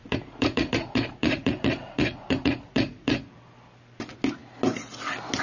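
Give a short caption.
A metal utensil beats a batter of banana, egg and peanut butter in a stainless steel mixing bowl, with rapid clinks and scrapes against the bowl.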